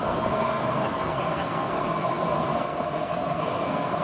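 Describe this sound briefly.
Gauge 0 model train, a diesel locomotive with passenger coaches, rolling steadily along the track: an even running noise of wheels on rails with a steady whine over it.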